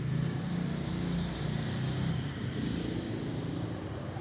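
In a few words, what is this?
kitten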